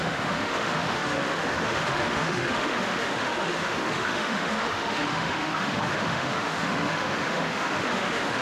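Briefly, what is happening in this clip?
Steady rush of running water from the underground stream of a resurgence cave.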